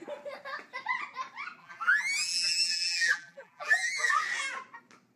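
A young child laughing, then letting out two long, high-pitched squeals, each rising and then falling, about one and a half seconds in and again about three and a half seconds in.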